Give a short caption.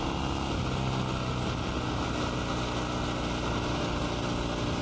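Kawasaki W800 Cafe's air-cooled 360° vertical-twin engine and exhaust. It rides past with its pitch dropping.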